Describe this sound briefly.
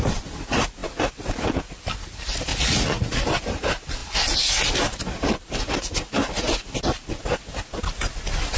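Close-up crunching and chewing of soft, powdery ice and freezer frost.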